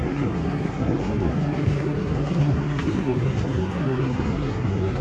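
Outboard motor of a Stabicraft 1450 boat running steadily under way, a low engine hum with a rush of wind and water noise over it.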